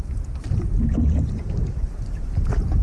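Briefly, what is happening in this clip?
Canoe being paddled across a choppy lake.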